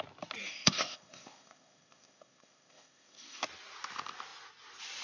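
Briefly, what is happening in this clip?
Handling noise as a camera is picked up and moved.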